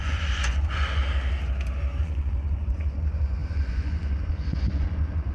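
Truck engine idling steadily, a low, even purr, running good after its repair. Two light knocks about four and a half seconds in.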